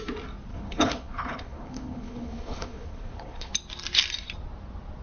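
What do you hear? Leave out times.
Metal clinks and clatter of a Ford 4.6L V8's harmonic balancer and its bolt-on puller being lifted off the crankshaft nose and handled.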